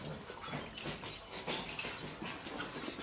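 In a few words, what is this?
dog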